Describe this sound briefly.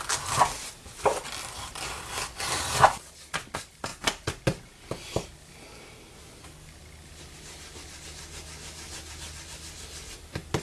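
A hand skiver shaving the edge of a vegetable-tanned leather disc.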